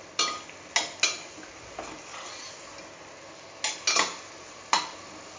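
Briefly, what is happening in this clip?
Onion, tomato and mint frying in ghee in a stainless-steel pressure cooker, a steady sizzle, while a metal spoon stirs and repeatedly clinks against the pot.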